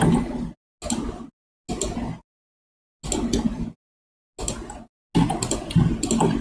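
Computer keyboard and mouse clicks picked up by the desk microphone, in about six short bursts of clicking, each cutting off abruptly into dead silence.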